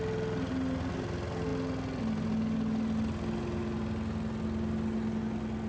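Small single-cylinder engine of a single-axle walking tractor running steadily at low speed, with a few held tones over it that step to new pitches.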